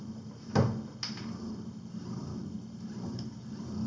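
Submerged robotic fish's motor drive running with a steady low hum; the motor has shifted off centre and is rubbing. A sharp knock about a second in.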